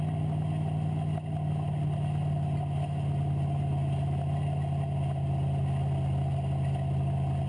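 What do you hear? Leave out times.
Wissota Street Stock race car's V8 engine running loud and steady, heard from inside the cockpit.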